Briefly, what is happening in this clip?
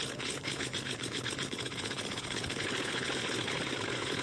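Heavily distorted audio from a clip re-exported and layered over itself many times: a dense, harsh, steady noise.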